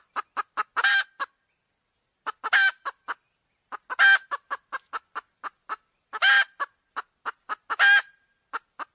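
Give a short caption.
Red junglefowl hen calling.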